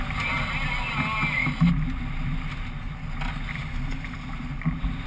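Boat's outboard motor running with a steady low hum under wind and water noise, with one sharp knock about one and a half seconds in.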